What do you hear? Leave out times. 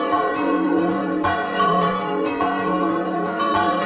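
Several swinging bronze church bells ringing together at close range in the bell chamber. Clapper strokes from the different bells overlap in a dense, unbroken peal, each stroke leaving a long ringing hum.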